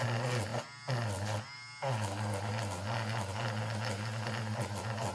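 Derwent battery-powered electric eraser buzzing as its spinning tip erases pastel on paper through a stencil. The motor cuts out briefly twice, about a half and one and a half seconds in, then runs on steadily.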